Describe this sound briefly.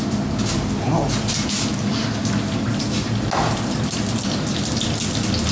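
Calzoni deep-frying in hot oil in a stainless-steel fryer.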